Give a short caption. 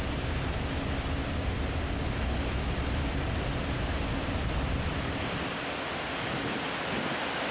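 Wind buffeting the microphone over the steady rush of sea water past a ferry's hull, with a low steady hum underneath.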